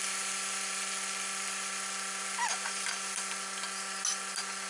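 Plastic spatula knocking and scraping against a non-stick pan while stirring, starting about two seconds in as a dozen or so sharp clicks, the loudest about three and a half seconds in. A steady electrical hum of several tones runs underneath.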